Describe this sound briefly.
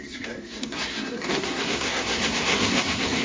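Wooden spoon stirring and scraping through eggs, tomatoes and meat frying in a skillet.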